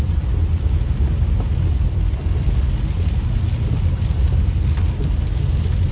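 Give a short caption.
Car cabin noise while driving on a wet road: a steady low rumble of engine and tyres.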